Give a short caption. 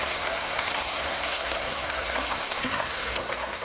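Chunks of raw meat sizzling hard in deep, very hot oil in a wok, a steady loud frying hiss.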